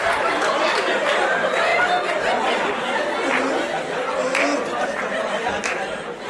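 Several voices talking over one another in a large hall, a steady babble with no single clear speaker, and a few light knocks.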